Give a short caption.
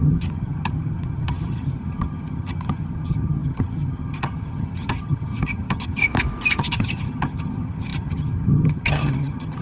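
A basketball dribbled on a hard outdoor court: a run of sharp, irregularly spaced bounces.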